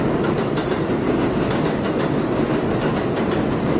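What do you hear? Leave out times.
R32 subway train.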